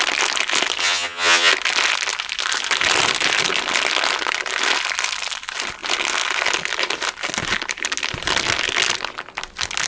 Sound effects > Objects / House appliances
OBJPack Cellophane
Handling and crushing cellephane style food packaging in my hand in a small office.
crush, food